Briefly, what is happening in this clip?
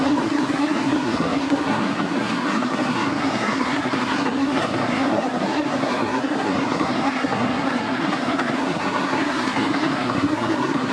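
Intermodal freight train's trailer and double-stack container cars rolling past at track side, a steady, loud noise of steel wheels on rail that does not let up.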